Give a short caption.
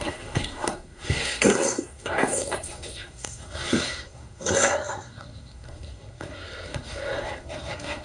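Kittens playing.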